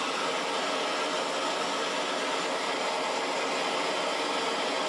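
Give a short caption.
Gas blowtorch burning with a steady rushing roar while it heats a joint for silver soldering.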